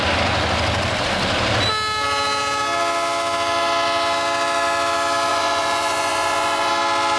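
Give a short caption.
Diesel freight locomotives passing close by, their engines rumbling.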